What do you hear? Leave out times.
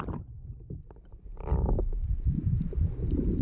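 Muffled underwater rumble and gurgle of moving water against a camera microphone held below the surface, with scattered small clicks.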